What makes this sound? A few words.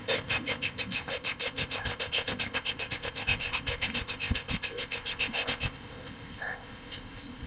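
colored pencil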